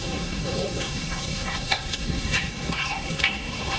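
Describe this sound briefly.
Chow mein sizzling on a large flat griddle while two metal spatulas toss and chop it, repeatedly clinking and scraping against the pan.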